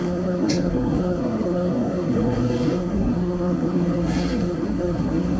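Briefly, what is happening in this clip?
White vinegar poured from a plastic jug into a glass measuring cup, with a few short splashes and trickles.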